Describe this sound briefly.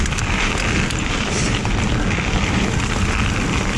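Wind buffeting a mountain bike's helmet or chest camera at speed, mixed with the tyres rolling over a gravel trail.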